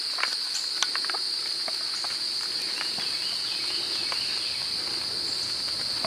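Steady high-pitched insect chorus in the woods, with a few faint clicks scattered through it.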